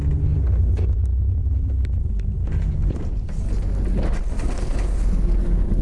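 An Alexander Dennis Enviro 400 double-decker bus running, heard from on board: a deep, steady engine rumble with a few light clicks and rattles, growing louder about halfway through.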